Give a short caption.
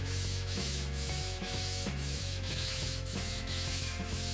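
Sanding block rubbed back and forth by hand over a foam surfboard blank in quick, even strokes, each stroke a short scratchy hiss.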